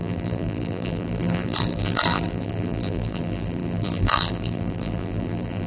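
Spoon and fork clinking against a dish while eating: three sharp clinks, the first two close together about two seconds in, the second the loudest, and a third about four seconds in.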